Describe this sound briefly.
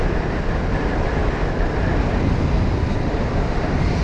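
Steady wind rush and engine noise from a sport motorcycle being ridden at cruising speed, with low wind buffeting on the helmet microphone.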